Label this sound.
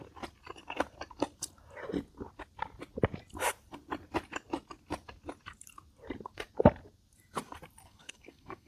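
chewing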